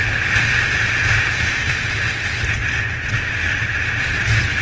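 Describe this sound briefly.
Kawasaki ZZR1400's inline-four engine running at a steady road speed, mixed with wind rushing past the bike-mounted camera.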